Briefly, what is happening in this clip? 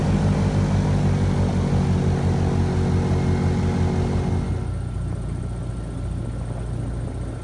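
Boat engine running loud and steady, its pitch changing in steps a few times.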